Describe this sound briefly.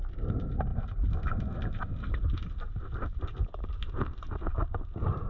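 Underwater action-camera audio of a diver handling a speared kingfish: bubbling and gurgling with many sharp clicks and knocks over a heavy muffled rumble.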